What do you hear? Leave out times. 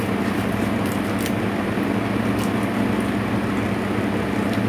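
Steady mechanical hum and rush, like an electric motor running, with an even low drone and a few faint clicks.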